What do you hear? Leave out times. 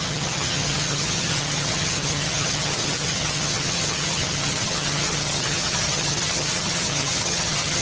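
Steady outdoor background hiss with a low rumble underneath, unchanging throughout, with no distinct calls or knocks standing out.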